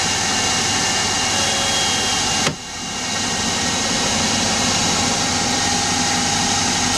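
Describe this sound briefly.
Small Hercus CNC lathe boring a large bore in a 2011 aluminium blank: the spindle motor and cutting tool run steadily under heavy cut, with a hiss from the mist coolant spray.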